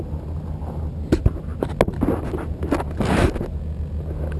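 Handling noises on the model plane's camera mount: a couple of light clicks, a sharp knock about two seconds in, then a stretch of rustling and scraping as the plane is set down in dry grass, over a low steady background rumble. The ducted fan is not running.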